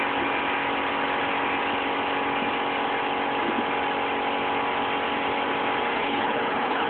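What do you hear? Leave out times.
A vehicle moving slowly through a flooded street: a steady engine hum with a constant whine, over an even wash of noise.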